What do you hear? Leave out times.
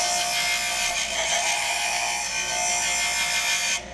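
Delta 23-580 5-inch bench grinder running steadily.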